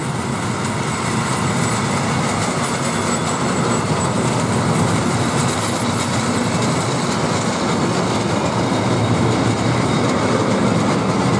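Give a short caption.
Freight train passing close by: the wagons' wheels roll over the rails in a loud, steady rumble.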